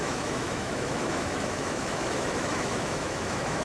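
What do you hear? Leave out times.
Steady rushing of fast-flowing floodwater in a muddy river, an even noise with no engine heard.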